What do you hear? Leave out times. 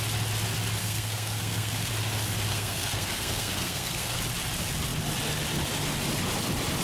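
Heavy rain hitting a moving car, heard from inside the cabin as a loud, steady hiss.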